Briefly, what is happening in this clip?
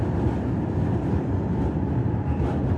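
Tatra T3E tram, a car with thyristor pulse control, running along the track with a steady rolling rumble and occasional sharp knocks over rail joints.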